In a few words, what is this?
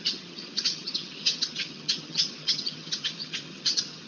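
chirping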